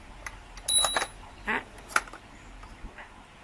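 Light hammer taps on a steel rod, seating the plastic drum pulley wheel of a table-top wet grinder onto its bearing. There are a handful of separate metallic taps, and one cluster rings briefly about half a second in. They are tapped lightly because the plastic wheel could crack.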